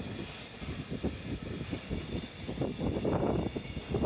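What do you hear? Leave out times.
Freight train's container flatcars rolling past: a loud, continuous low rumble of wheels on rail with irregular clatter and knocks.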